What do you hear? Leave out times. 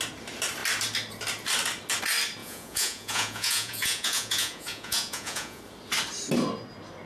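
Metal parts and hand tools clinking and knocking as pieces of a salvaged saw-blade guard are fitted together.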